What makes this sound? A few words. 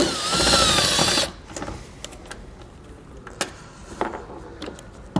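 power driver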